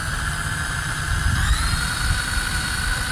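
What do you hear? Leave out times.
Cordless drill motor whining steadily as it turns a homemade spool, winding in kite line.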